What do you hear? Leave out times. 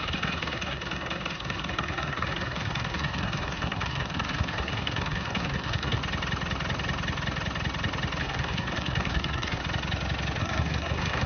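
1998 Land Rover Defender 110's 300Tdi 2.5-litre four-cylinder turbodiesel idling steadily just after a cold start.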